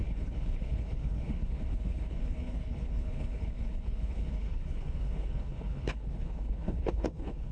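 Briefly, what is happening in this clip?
Steady rush of airflow and wind buffeting on the microphone inside a Duo Discus glider cockpit in flight.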